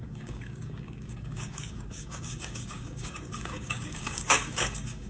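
Soft scratching and rubbing as food is handled at the table, with scattered light clicks and one sharper click about four and a half seconds in.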